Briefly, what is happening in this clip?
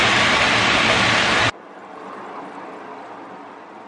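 Ground chicken and broccoli sizzling in a frying pan.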